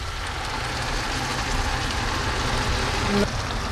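Ground beef sizzling steadily in a frying pan as diluted tomato paste is poured in, a soft, even hiss like rain.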